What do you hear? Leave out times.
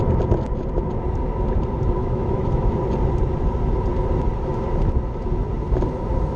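Steady wind rumble on a bike-mounted action camera's microphone as a road bike rides at speed, with a faint steady whine running through it.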